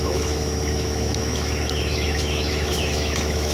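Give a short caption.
Steady outdoor ambience: a constant high-pitched insect drone over a steady low hum, with a few short bird chirps.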